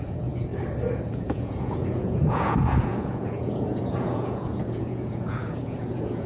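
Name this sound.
exhale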